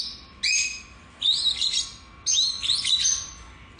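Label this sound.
lovebird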